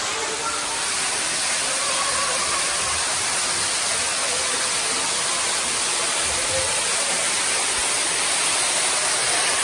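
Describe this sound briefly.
Steady rushing of falling water, an even wash with no let-up.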